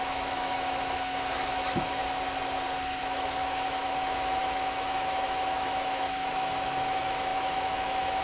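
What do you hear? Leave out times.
Steady whir of the laser engraver's cooling fans.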